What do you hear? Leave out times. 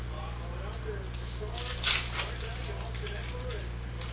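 Trading cards being handled on a table.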